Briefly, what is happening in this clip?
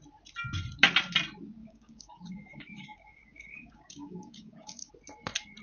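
Dry garlic skins crackling and clicking as cloves are peeled by hand over a steel plate, with an occasional knock.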